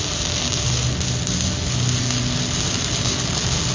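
Stick (SMAW) welding arc from a 3/32-inch 309 stainless-to-carbon electrode at about 75 amps, crackling steadily as it runs the root pass along the plate bevel.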